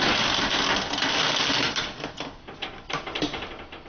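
Metal heater carriage of an industrial vacuum former rolling forward on its rails, a dense rattling clatter for about two seconds, followed by a few separate sharp metallic clicks.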